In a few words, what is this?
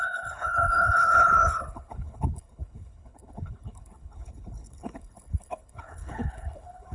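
chicken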